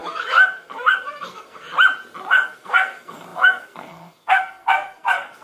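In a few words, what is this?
dog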